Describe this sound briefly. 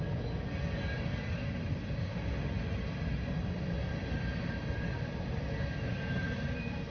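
A slow CSX freight train's covered hopper cars rolling past close by, making a steady low rumble of steel wheels on rail. Faint high-pitched wheel squeals come and go over it.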